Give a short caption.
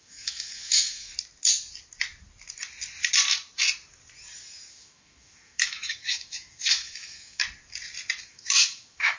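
Needle-nose pliers turning a thin metal shim wedged against the shackle of a Master Lock No. 5 laminated steel padlock. Irregular sharp metallic clicks and short scrapes come with pauses between them.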